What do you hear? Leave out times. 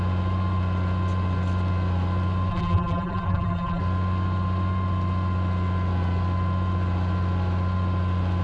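Oliver 77 tractor's six-cylinder engine running steadily under load while pulling a plow, a constant low drone with no change in speed.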